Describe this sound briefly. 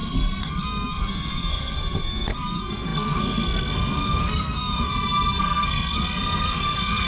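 DJI Neo mini drone's propellers whining as it flies an automatic circle, a steady high buzz with several pitch lines that waver slightly, over a low rumble.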